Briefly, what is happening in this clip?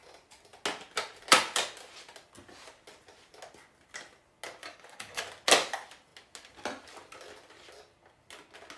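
Hard plastic parts of a toy Nerf blaster clicking and clattering as attachments are fitted on and handled, in scattered bursts of clicks with a few louder knocks.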